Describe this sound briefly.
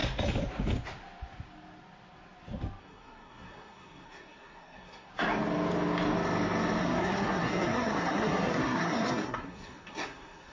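Drive motor and gearing of a homemade three-roll bending-rolling machine running in three separate runs as it twists a steel flat bar.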